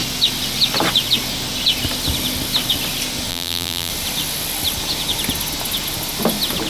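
Small birds chirping in short, repeated high notes across the lake, with a few sharp clicks near the start and near the end.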